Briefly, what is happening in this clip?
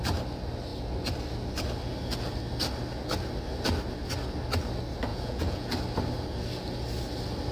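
Knife chopping an onion on a cutting board.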